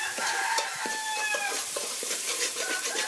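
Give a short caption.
A metal ladle scrapes and clinks around a large aluminium pot as Khmer curry paste sizzles and fries.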